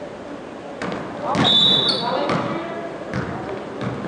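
A referee's whistle blown in one short blast about one and a half seconds in, echoing in a gymnasium, followed by a couple of sharp knocks of a basketball bouncing on the hardwood floor.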